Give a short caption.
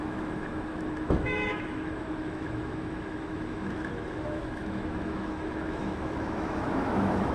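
Street traffic heard from a moving electric scooter under an elevated subway line.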